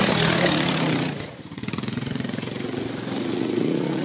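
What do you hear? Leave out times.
Honda Recon ATV's single-cylinder engine revving up and down over and over as it is driven in sliding turns.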